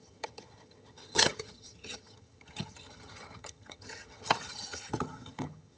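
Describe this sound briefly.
Cardboard carton being opened by hand.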